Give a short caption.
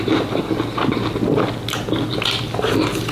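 Close-up eating sounds: chewing and mouth noises on braised pork offal, with frequent small clicks and taps of utensils.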